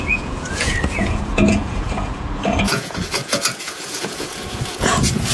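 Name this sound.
hand tools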